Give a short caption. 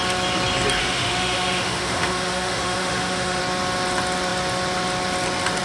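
Steady hum of a small desk fan, holding several even tones.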